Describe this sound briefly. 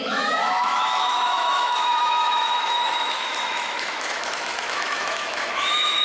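Crowd applauding and cheering, with long, high-pitched drawn-out shouts of encouragement from several voices.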